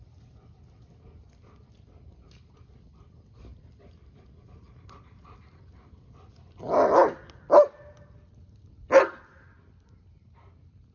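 German Shepherd barking three times, about seven seconds in; the first bark is longer than the two short ones that follow.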